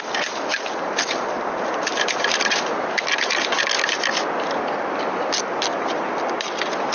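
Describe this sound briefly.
Split bamboo strips crackling, clicking and scraping against each other as a basket is woven by hand. The sharp clicks come in irregular runs over a steady background hiss.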